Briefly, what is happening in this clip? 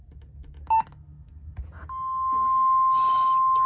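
Motorola weather radio giving a few short beeps as its buttons are pressed.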